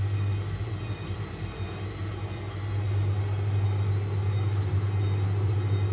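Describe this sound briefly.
Hotpoint front-loading washing machine running with a steady low hum as its drum turns a heavily over-sudsed load, the condition behind the machine's suds lock.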